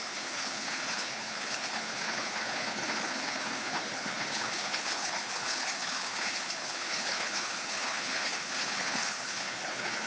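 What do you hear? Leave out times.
Bandit wood chipper running at full speed: a loud, steady engine and cutter drone with no change in pitch, and little or no wood being fed through.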